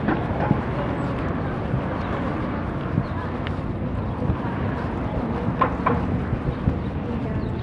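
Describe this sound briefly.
Street ambience heard while walking: indistinct voices of people close by and passing traffic.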